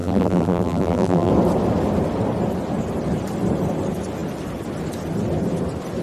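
Steady rain falling, with a low rolling rumble of thunder that swells and fades.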